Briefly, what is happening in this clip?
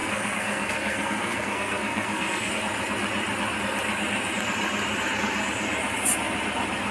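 A steady engine hum, like a vehicle idling, runs throughout.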